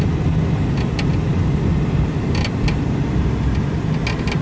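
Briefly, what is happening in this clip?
Van being driven along a rough, cracked paved road, heard from inside the cab: a steady low rumble of engine and tyres with scattered sharp ticks and clicks.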